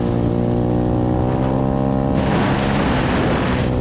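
125cc pit bike engine with a Nibbi carburettor running hard at a steady high pitch at about 40 mph. About halfway through, wind rushes over the microphone for a little over a second.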